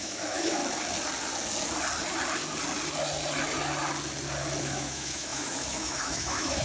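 Garden hose with a high-pressure nozzle spraying a steady jet of water onto a painted car part and the asphalt around it, rinsing the soap off: a continuous hiss and splash.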